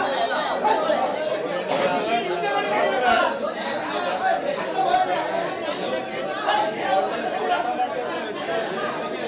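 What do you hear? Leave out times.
Several people talking over one another: mixed, overlapping conversation among a seated group.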